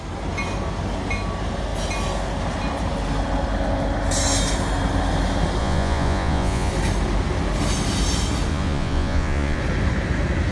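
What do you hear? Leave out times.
Two CSX diesel freight locomotives and their cars approaching and rolling onto a trestle, the engine rumble and rail noise growing steadily louder.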